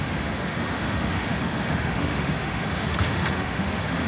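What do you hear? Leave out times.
Manifest freight train of tank cars rolling past: a steady rumble of wheels on rail.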